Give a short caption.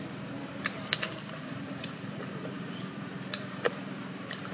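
A person eating chicken, chewing and smacking the lips: scattered short, sharp, wet clicks over a faint steady hum.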